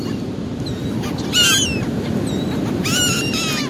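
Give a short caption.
Gulls calling as they compete for thrown bread: short, high calls, a dozen or so scattered through.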